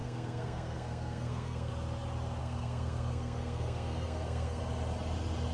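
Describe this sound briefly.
Cessna 172D's Continental O-300 six-cylinder engine and propeller running steadily in flight, a constant low drone heard inside the cabin.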